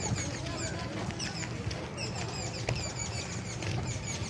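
Many small birds chirping at once: short, high, quick chirps overlapping one another, over a low steady background rumble.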